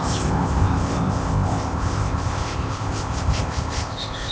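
A cloth rubbed back and forth along the top of a woven wicker sofa: a run of quick, faint scrubbing strokes.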